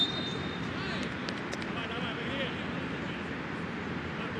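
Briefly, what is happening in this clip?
Pitch-side sound of a football match with no crowd noise to speak of: players shouting to each other over a steady background hiss.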